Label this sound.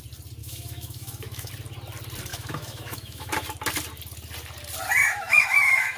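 rooster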